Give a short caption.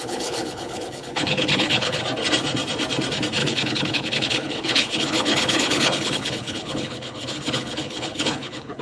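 Hand sanding of metal.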